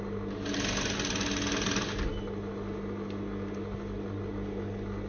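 Industrial sewing machine stitching a seam: one run of about a second and a half of fast, even needle chatter, over a steady low hum.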